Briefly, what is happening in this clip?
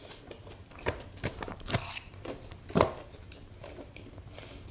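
Close-up eating of mie Aceh noodles: slurping strands in, chewing and lip smacks. Against this come many small clicks and crackles as the fork scrapes and the cardboard takeaway box crinkles in the hand.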